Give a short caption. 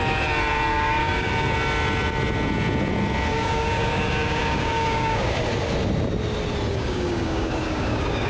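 2000 Yamaha SXR 700 snowmobile's three-cylinder two-stroke engine revving in quick blips.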